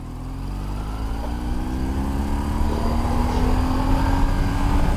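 BMW R1150GS's air-cooled boxer twin accelerating hard, its engine note rising steadily in pitch and getting louder over about five seconds.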